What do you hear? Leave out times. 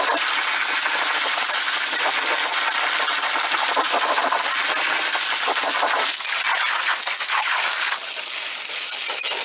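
Strong jet of water from a garden hose spraying into a shallow rock-lined pond, hissing and splashing steadily.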